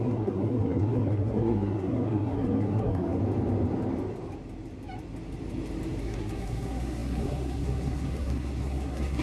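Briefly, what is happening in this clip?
Diesel locomotive running, heard from inside its cab: a steady engine drone with wheel and rail noise.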